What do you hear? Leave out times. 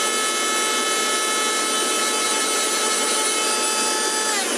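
Rose engine lathe running a cut in a wooden brush handle: a steady motor whine with several tones over a rushing cutting noise.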